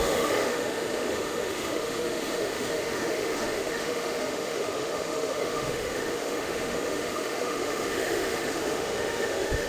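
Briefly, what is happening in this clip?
Handheld electric hair dryer running steadily with a whooshing blow of air and a faint whine.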